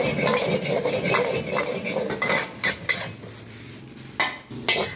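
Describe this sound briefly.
Metal spatula and ladle clanking and scraping rapidly against a wok while food sizzles and fries over a gas burner.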